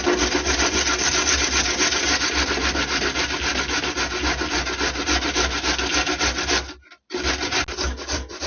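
A raw carrot being grated on the fine side of a stainless-steel box grater, a rapid run of rasping strokes. The strokes stop briefly about six and a half seconds in, then resume more spaced out.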